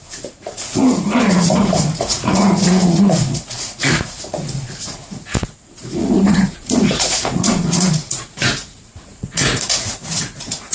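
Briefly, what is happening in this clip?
A golden retriever puppy and a Jack Russell cross play-fighting.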